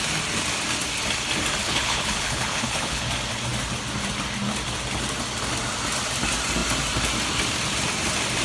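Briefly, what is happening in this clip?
Lionel electric model trains running on the track.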